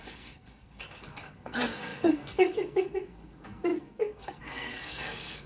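A woman giggling quietly in short bursts under her breath, with breathing, and a soft hiss about five seconds in.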